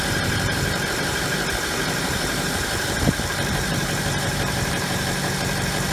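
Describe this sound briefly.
Pickup truck engine starting, heard at its tailpipe.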